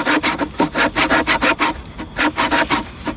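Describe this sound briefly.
Hand saw cutting into a hardwood beam along the last line of a sliding-dovetail socket.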